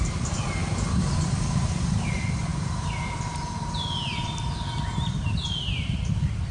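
Short high chirping calls repeated about once or twice a second, each falling in pitch, over a steady low rumble.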